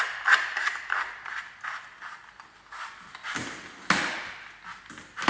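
Plastic vacuum-cleaner floor nozzle being pushed and twisted onto its metal wand, giving a run of small plastic scrapes and clicks. Two sharper knocks come in the last two seconds.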